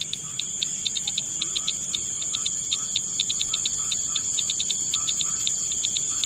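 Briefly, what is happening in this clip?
Insects calling: a steady high drone with rapid, even chirping pulses over it.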